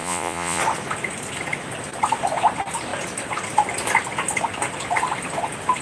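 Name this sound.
water drip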